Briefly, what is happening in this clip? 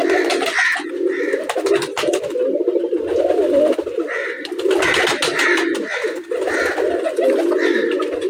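A flock of domestic pigeons cooing continuously, many overlapping calls, with scattered sharp clicks.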